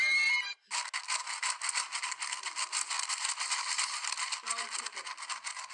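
A dog eating dry kibble from a metal bowl: rapid, crackly crunching with kibble rattling against the bowl, starting about half a second in after a brief loud burst.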